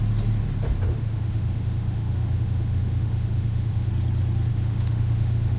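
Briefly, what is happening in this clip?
Plymouth Valiant's 225 slant-six engine idling steadily while it warms up after a long lay-up; the owner thinks it probably needs a valve adjustment.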